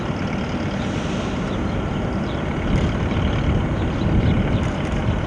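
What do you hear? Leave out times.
Distant military aircraft engines running on an airfield.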